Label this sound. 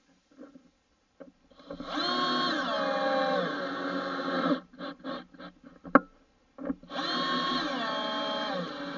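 drill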